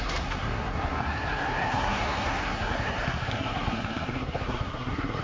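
Bajaj Pulsar NS200's single-cylinder engine running steadily as the motorcycle is ridden, with road noise.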